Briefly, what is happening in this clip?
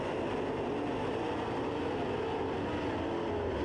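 A field of dirt late model race cars running at speed around a dirt oval: several V8 engines at once, loud and steady, their pitches wavering up and down as the cars go through the turn.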